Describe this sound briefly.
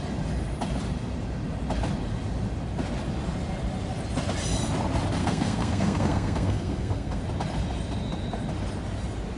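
Double-stack container well cars of a freight train rolling past close by: a steady heavy rumble of steel wheels on rail with rapid clicking as the trucks pass over the rail joints. Three brief high squeals rise over it.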